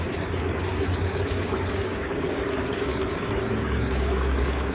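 Fast-flowing floodwater rushing past walls and debris: a steady, unbroken rushing noise.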